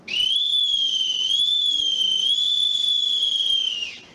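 Boatswain's call (bosun's pipe) sounding one long, loud, high note of about four seconds, starting about half a second in, wavering slightly in pitch and dropping off at the end: a ceremonial naval salute being piped.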